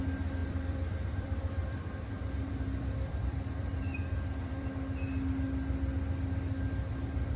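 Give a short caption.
Amtrak GE P42DC diesel locomotives' V16 engines running with a steady, deep drone and a constant hum, close beside the platform.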